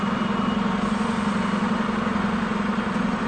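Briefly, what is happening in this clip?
Stadler Regio-Shuttle RS1 diesel railcar running steadily as it pulls out of the station, its diesel engine giving a steady low drone.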